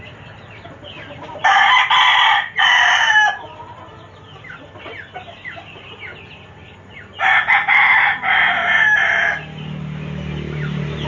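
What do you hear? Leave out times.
Roosters crowing.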